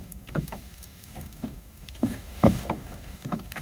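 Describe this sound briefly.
Small boat pulled around on its anchor by a hooked fish: irregular light knocks and water slaps against the hull.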